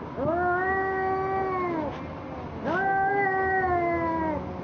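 Domestic cat yowling, two long drawn-out howls of about a second and a half each, holding their pitch and dropping at the end: the threat call of a cat in a standoff with another cat.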